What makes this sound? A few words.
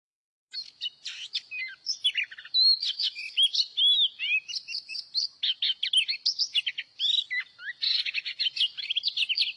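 magpie-robin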